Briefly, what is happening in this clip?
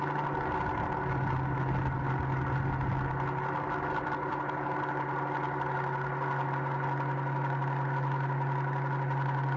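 Mercedes-Benz W221 S600's twin-turbo V12 with a MEC Design stainless steel exhaust, starting from cold.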